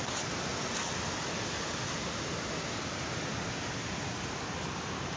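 Steady rushing noise of stormy weather, wind and rain, with a couple of faint clicks about half a second and half a second in.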